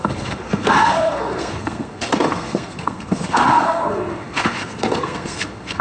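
Tennis rally on a clay court: four sharp racket-on-ball strikes, about one every second and a half, with fainter ball bounces between them. Every other shot carries a player's grunt that falls in pitch.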